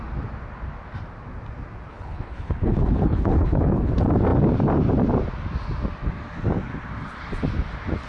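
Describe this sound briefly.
Wind buffeting the phone's microphone over a low steady background rumble.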